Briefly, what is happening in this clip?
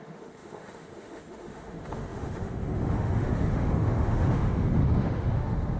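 Wind buffeting the microphone of a skier's camera on a downhill run, with skis hissing over groomed snow.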